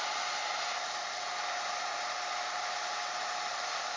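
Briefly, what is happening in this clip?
Claas combine harvesters running while harvesting grain: a steady whirring rush with a high whine held throughout.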